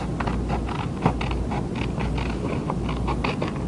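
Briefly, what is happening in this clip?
Sheet of paper being handled.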